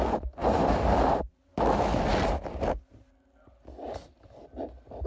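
Scraping and rubbing right against a phone's microphone as it is handled close to bedding and wood, in two long loud bursts in the first three seconds. After that it goes quieter, with a few small knocks and a short rising squeak near the end.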